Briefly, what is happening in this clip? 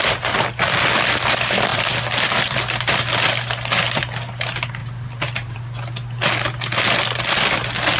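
Plastic shopping bag rustling and crinkling close by in repeated bursts, over a steady low hum.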